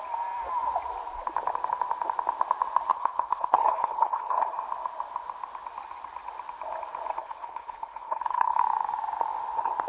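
Bottlenose dolphin vocalizing underwater close to the microphone: whistles mixed with rapid trains of clicks, the densest click train about one and a half to four and a half seconds in. The sound cuts off abruptly just before the end.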